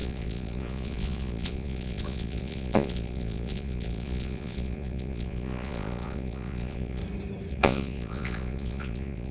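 Wooden spoon stirring broth in a metal pot: faint liquid sloshing with a few light knocks of the spoon against the pot, two of them a little louder, over a steady low hum.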